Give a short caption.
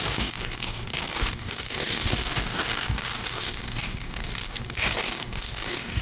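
Trading card packs being opened and handled.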